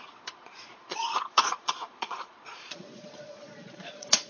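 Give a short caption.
A person coughing and clearing their throat in a series of short bursts.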